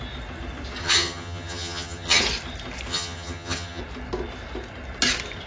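Metal ladle stirring soup in a pan, clinking sharply against the pan three times with softer knocks and scrapes in between.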